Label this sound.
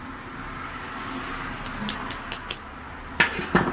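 hand tools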